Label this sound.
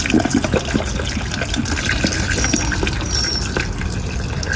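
pouring liquid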